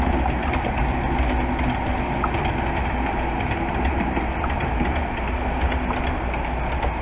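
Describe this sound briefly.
HO scale model freight train running along the layout track: a steady rolling rumble with many small clicks from the wheels passing over the rail joints.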